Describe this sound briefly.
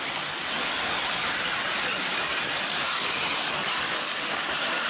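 1/8-scale electric RC buggies racing on a dirt track: a steady dense rush of motors and tyres, with thin whines that rise and fall now and then. Voices murmur in the background.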